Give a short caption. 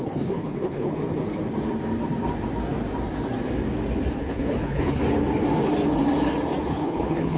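Old blue-and-cream Alexandria Raml tram passing close by, its steel wheels rumbling on the rails.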